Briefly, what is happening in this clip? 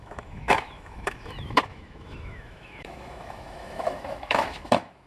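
Skateboard on concrete: wheels rolling, broken by several sharp clacks of the board striking the ground.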